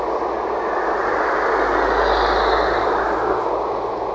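Road traffic passing close by as a LiAZ-5280 trolleybus pulls in to the stop: tyre and road noise swells to a peak about halfway through, with a faint high whine at the peak, then eases off.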